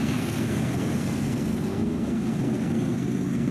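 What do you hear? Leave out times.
Engines of many motorcycles, cruisers and sport bikes, running together as a long column rides past, a steady dense drone of overlapping exhausts with no break.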